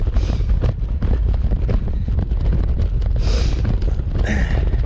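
Trek Checkpoint ALR 5 gravel bike jolting over hard, dried-out tractor ruts: a constant low rumble of tyres on rough ground with a rapid run of rattling knocks from the bike, and wind on the microphone. The tyres are pumped a bit too hard for this very bumpy surface.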